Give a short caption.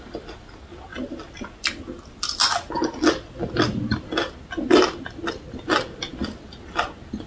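A person chewing crispy deep-fried squid, a string of irregular sharp crunches with softer mouth sounds between them.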